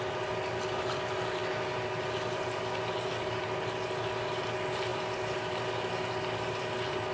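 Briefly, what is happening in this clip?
Manual lathe running at about 355 RPM while an AMEX indexable-insert spade drill bores deep into solid bar stock under flood coolant. It makes a steady mechanical whine with several held tones over a hiss of coolant spray and cutting.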